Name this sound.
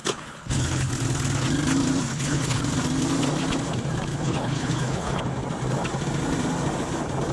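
motorcycle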